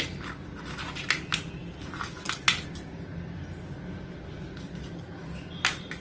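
Crab shell cracking and snapping as the leg and claw tips are broken off by hand: a run of sharp cracks in the first three seconds and one more about six seconds in, over a faint steady hum.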